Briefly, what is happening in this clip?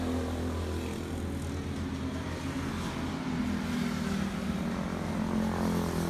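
Road traffic noise.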